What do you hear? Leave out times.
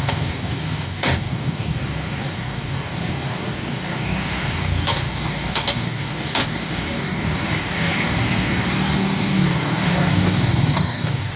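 Metal spatula striking and scraping a steel wok during stir-frying, about a dozen sharp, irregular clinks, over a steady low rumble.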